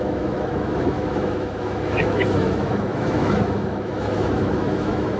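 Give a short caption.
Sherp amphibious ATV's diesel engine running steadily under way through broken ice and water, heard from inside the cab.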